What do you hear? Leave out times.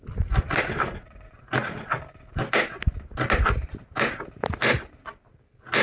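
Kitchen knife chopping a carrot on a plastic cutting board.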